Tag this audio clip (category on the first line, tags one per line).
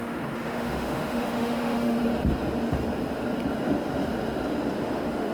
Soundscapes > Urban
Ratikka
Tram
TramInTampere